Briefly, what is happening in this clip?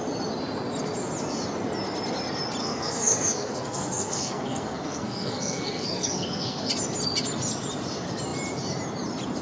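Small songbirds chirping: a steady run of quick, high chirps and calls over a faint background hiss.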